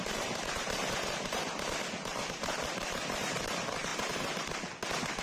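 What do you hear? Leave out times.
A sawa, a long Filipino firecracker belt, going off in a rapid, unbroken stream of small bangs that starts suddenly.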